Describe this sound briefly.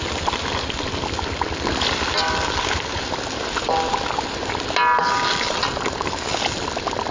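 Marinade sizzling in a steel wok as a metal ladle scoops it up and pours it over a whole chicken. The ladle clinks against the wok several times, each clink with a short metallic ring.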